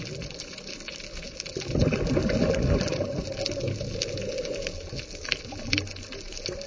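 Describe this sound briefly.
Scuba diver's regulator breathing heard underwater.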